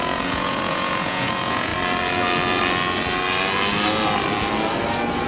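The 40cc MVVS two-stroke petrol engine and propeller of a 2.15 m Zlin 50LS radio-controlled model aeroplane running in flight, its pitch rising about halfway through and then falling again.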